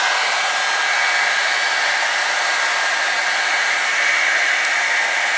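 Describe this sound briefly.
Revlon One Step hair dryer brush running steadily: the rush of its blown air with a high motor whine.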